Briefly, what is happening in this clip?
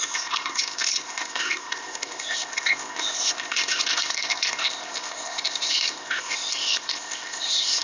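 Wooden panels of a small cat house being handled and fitted together: scattered clicks and light knocks of wood on wood, with small squeaks.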